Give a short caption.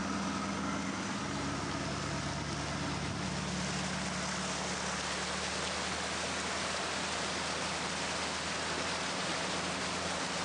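Hummer H1 wading through deep flood water: a steady rush and splash of water pushed along the side of the truck, over the even hum of its engine.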